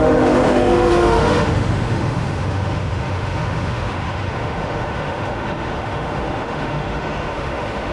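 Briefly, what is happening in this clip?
A diesel freight locomotive approaching with a rising engine rumble.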